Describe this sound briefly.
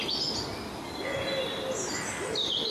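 Wild birds singing and chirping, many short calls and trills overlapping.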